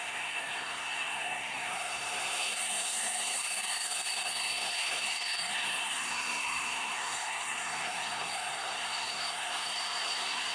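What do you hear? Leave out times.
Electric pressure washer running with a steady motor whine while its water jet sprays across a broken-tile roof.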